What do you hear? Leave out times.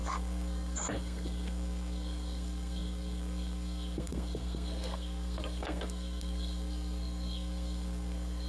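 Cordless drill driving a screw into a plywood block.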